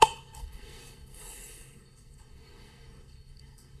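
A plastic flip-top cap on a creamer bottle clicks open once, followed by a short soft hiss and faint handling sounds as the creamer is poured into a mug.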